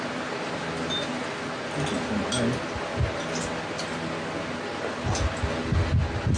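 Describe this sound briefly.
Electric fan running with a steady hum, with scattered light clicks and clinks of chopsticks and spoons against bowls and plates.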